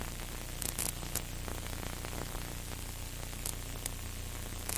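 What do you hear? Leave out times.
Steady static hiss with a low hum and scattered brief crackles.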